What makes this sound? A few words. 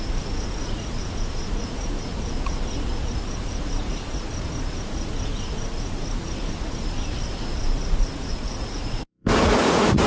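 insect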